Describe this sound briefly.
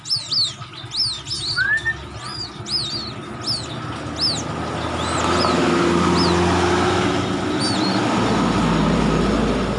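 Newly hatched white-breasted waterhen (ruak-ruak) chicks and a quail chick peeping rapidly.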